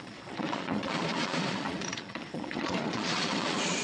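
KTM 300 two-stroke dirt bike being kick-started: two kicks, each a rush of noise as the kickstarter turns the engine over against a lot of compression. The engine does not fire.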